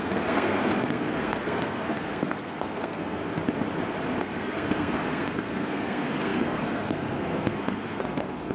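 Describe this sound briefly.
Massed fireworks and firecrackers going off all over the city at Chinese New Year: a dense, unbroken crackle of countless overlapping bangs, with sharper single pops standing out throughout.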